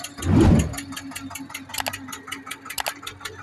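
Eicher 242 tractor's diesel engine running under load, hauling a loaded trolley through sand, with a steady knocking beat. There is a loud low rush about half a second in.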